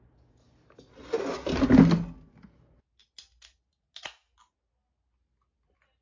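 A loud, noisy clatter lasting about a second and a half. Then a few sharp clicks and a short hiss as the cap of a metal drink bottle is twisted open.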